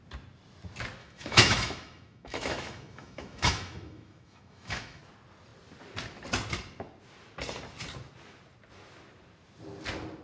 Sedbergh, Cumbria, UK - Looms in Farfield Mill
Farfield Mill has an attic full of old looms which local artisans use. This is the sound of one of the looms being operated. You can hear the lovely acoustics of the old mill building.